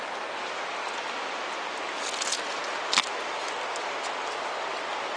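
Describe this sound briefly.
Steady rush of river rapids, with a few light clicks.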